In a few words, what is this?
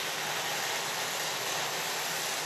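MIG welder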